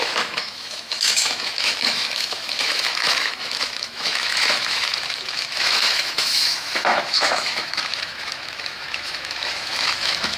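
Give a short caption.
Plastic courier mailer crinkling and crackling as it is slit open with a blade and torn apart by hand, with many sharp, irregular snaps of the plastic.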